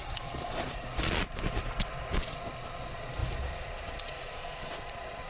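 Lennox SLP98V gas furnace running with its burner lit: a steady mechanical hum. A cluster of loud knocks comes about a second in, and another sharp knock about a second later.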